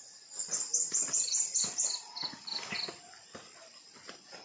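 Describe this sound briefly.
A chorus of insects, a shrill rapidly pulsing band high in pitch, with scattered bird chirps lower down.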